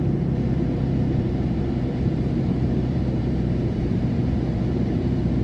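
Car engine and road noise heard from inside the cabin while driving on a highway: a steady low drone.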